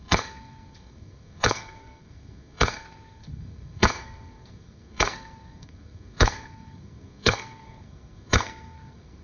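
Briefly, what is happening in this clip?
Daystate Red Wolf .22 PCP air rifle firing eleven slug shots.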